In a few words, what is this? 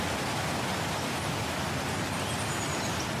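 waterfall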